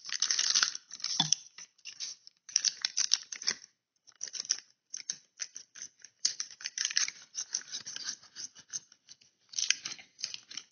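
Clear plastic parts bag crinkling in irregular bursts as it is handled and cut open with scissors.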